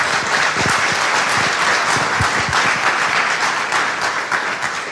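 Audience of a few dozen people applauding, a steady patter of clapping hands that tapers off near the end.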